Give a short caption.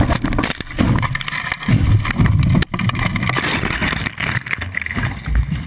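A car driving along a road with a steady rush of driving noise.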